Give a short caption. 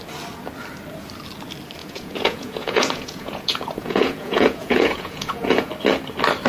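A person chewing fried chicken wings in a spicy sauce coating, in a quick run of crunching bites that thins out to a few scattered chews later on.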